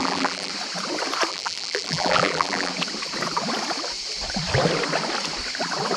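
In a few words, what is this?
kayak paddle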